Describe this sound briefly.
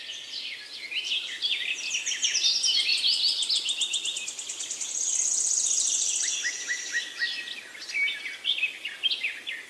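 Birds singing and chirping in short repeated phrases.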